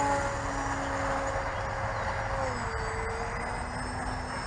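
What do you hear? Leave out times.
Radio-controlled model airplane's motor and propeller whining in flight, faint.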